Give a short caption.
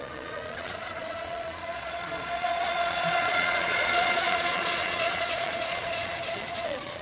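Fast electric RC model race boat running at speed, a high-pitched motor and propeller whine.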